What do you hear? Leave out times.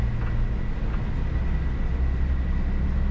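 A Mercedes-Benz city bus driving, heard from the driver's cab: a low engine drone that rises and falls as the bus speeds up and slows. A thin steady high tone runs under it, with a few short knocks and rattles.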